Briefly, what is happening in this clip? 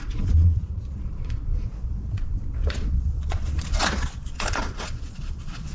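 Hook-and-loop battery straps being ripped apart and pressed closed again and again, in short rasping rips, with a few dull knocks of the drone frame against the wooden desk.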